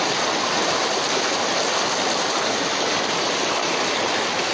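Fast, muddy floodwater from the Manu river rushing across a road, a steady, even rush of water.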